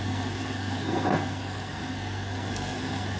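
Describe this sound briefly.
Chicken and rice sizzling faintly in an aluminium pot over a steady low hum, with knocks of a wooden spatula against the pot.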